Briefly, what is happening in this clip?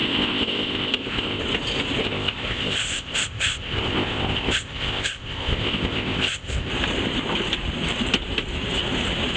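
Steam locomotive under way, heard from inside its cab: a loud, steady rush of running noise with many sharp knocks and clanks.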